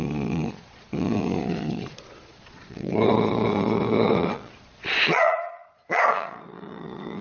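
Corgi puppy growling: three low, drawn-out growls of about a second each, then two sharp barks about a second apart, the first falling in pitch.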